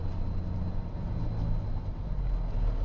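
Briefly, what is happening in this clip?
Peterbilt 379 semi truck's diesel engine running while driving at low speed, a steady low drone whose pitch shifts a few times as the truck slows and changes speed.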